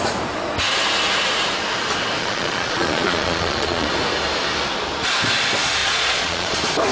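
SP 390P thermoforming packaging machine running: a steady loud hiss with a low rumble beneath it. The hiss grows louder about half a second in and again a little after four and a half seconds in.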